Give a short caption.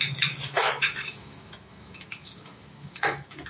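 Irregular small clicks and taps of a screwdriver and wire strippers on the screw terminals of a porcelain lamp holder as the wire loops are opened and the bare copper is pulled back.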